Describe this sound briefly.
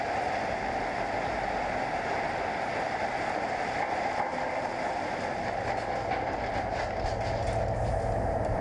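Tipper lorry unloading 40–160 mm river pebbles: a continuous rattling rush of stones sliding off the raised bed onto the growing pile.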